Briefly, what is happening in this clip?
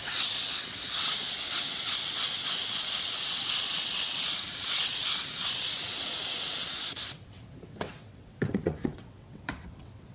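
Airbrush spraying paint: a hiss of compressed air through the nozzle.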